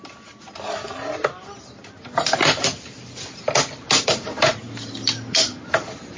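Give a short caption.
Makita sliding mitre saw finishing a cut.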